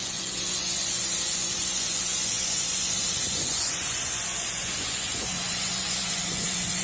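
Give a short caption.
Pressure washer spraying water onto an air-conditioner's condenser coil: a loud, steady motor hum under the hiss of the spray.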